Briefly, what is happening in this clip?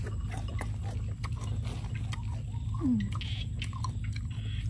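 Close-up eating sounds: crunching and chewing of food, heard as many short crisp clicks.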